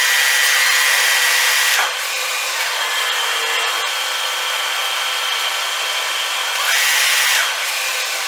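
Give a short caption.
Metal lathe running while a threading insert cuts an external thread on a metal shaft.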